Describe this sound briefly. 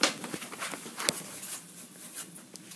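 Scattered light knocks and taps, about five, as children handle small whiteboards and dry-erase markers and hold the boards up, over a quiet classroom background.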